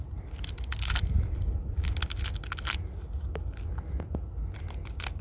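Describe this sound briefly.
Pomegranate rind being pulled apart by hand along scored cuts, giving a run of short, irregular cracks and tearing sounds as the rind and inner membrane split.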